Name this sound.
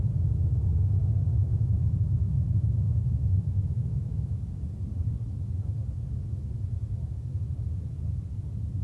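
jet airliner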